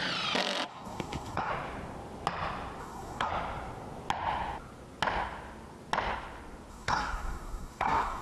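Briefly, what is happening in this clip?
Cordless drill driving screws into a wooden batter board in several short whirring bursts, the motor pitch sliding down as each screw seats.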